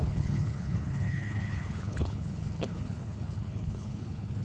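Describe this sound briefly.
Steady low outdoor rumble of traffic.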